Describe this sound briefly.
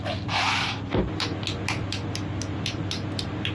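A brief rustle of a paper instruction sheet.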